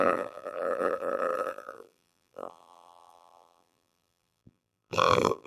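A woman belching loudly: one long, steady burp of about two seconds, then a shorter one, and another brief burp near the end.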